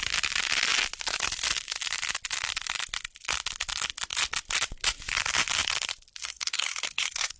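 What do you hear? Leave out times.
Wide green hook-and-loop (Velcro) tape being pulled apart, a loud, crunchy crackling tear.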